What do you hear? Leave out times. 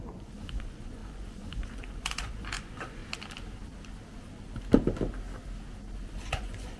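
Scattered light clicks and taps in a small room.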